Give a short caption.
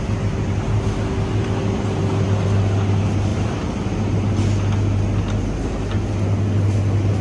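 Steady low hum of a large supermarket's background machinery, such as ventilation and refrigerated display cases, with a few faint clicks and rattles.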